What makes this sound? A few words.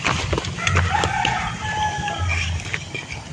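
rooster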